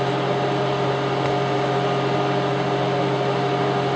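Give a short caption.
Steady electrical hum: a low, unchanging buzz with a few faint higher tones over a light hiss.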